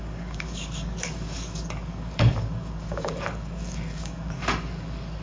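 Light clicks and knocks of plastic and metal parts of a 2007 Saab 9-7x ignition switch being handled and fitted together by hand, with one sharper click about two and a half seconds in.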